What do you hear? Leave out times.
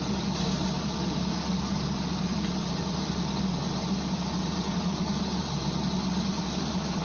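Engine of a truck-mounted well-drilling rig running steadily.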